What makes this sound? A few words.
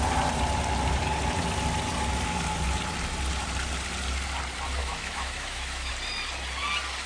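waterfall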